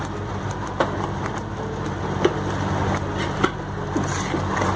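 Onion and ginger-garlic paste frying in hot oil in a kadhai, stirred with a metal ladle: a steady sizzle, with sharp clicks of the ladle against the pan every second or so, over a low steady hum.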